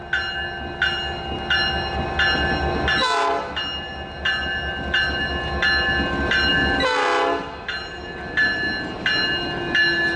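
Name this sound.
crossing bell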